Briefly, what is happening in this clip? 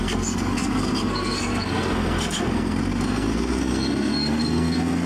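Caterpillar D6R XL bulldozer's diesel engine running hard while the machine pushes soil. The engine's pitch dips and climbs back several times.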